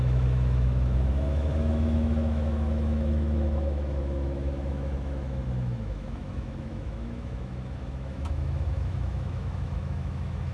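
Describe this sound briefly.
Off-road SUV and pickup engines at low speed: a close engine runs and revs up with rising pitch.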